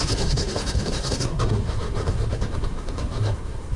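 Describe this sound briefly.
Charcoal pencil scratching over medium-surface drawing paper in quick hatching strokes.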